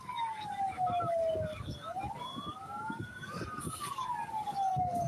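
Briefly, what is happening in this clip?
Vehicle siren wailing.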